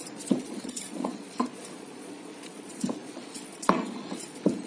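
Wooden rolling pin rolling out a small ball of dough into a puri, knocking and clicking irregularly against the rolling surface, with the loudest knock about four seconds in.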